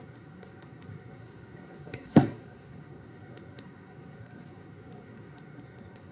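Small clicks and ticks from a plastic spinning fishing reel being handled and fiddled with, and one sharp knock about two and a half seconds in.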